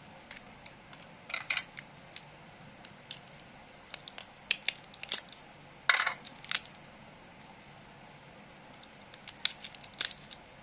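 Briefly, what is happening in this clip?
Combination pliers gripping, cracking and snapping components and hardened glue off a laptop charger's circuit board: irregular sharp clicks and cracks, with a couple of short scrapes.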